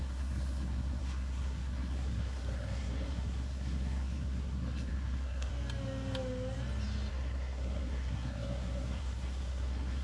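Cat 309 excavator's diesel engine and hydraulics running steadily, heard from inside the cab while it digs and dumps bucketloads of dirt into a truck. Near the middle the whine dips in pitch for a moment as the bucket digs in.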